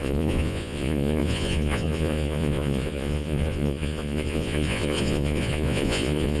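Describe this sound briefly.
Rumble and rattle of a downhill mountain bike running fast over a dry dirt trail, with wind buffeting the microphone and frequent knocks as the bike bounces.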